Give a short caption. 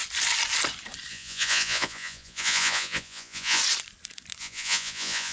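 A freshly lit campfire crackling and hissing as flames take hold in cardboard and split wood, with irregular bursts of crackle and sharp pops.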